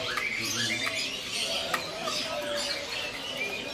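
A busy chorus of many caged songbirds calling at once: overlapping short, high chirps and whistles that never stop.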